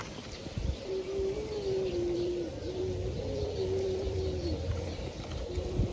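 A dove cooing, low drawn-out notes that step down in pitch, repeated several times, with a few soft handling knocks.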